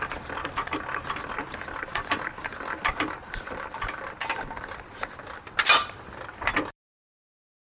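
Trailer tongue jack being cranked down, its gears clicking and rattling irregularly as the coupler lowers onto the hitch ball, then a single loud metal clack about five and a half seconds in as the coupler comes down onto the ball, followed by a couple of lighter clicks.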